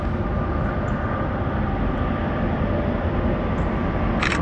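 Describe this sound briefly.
Steady outdoor background noise on the camera microphone, heaviest in the low range.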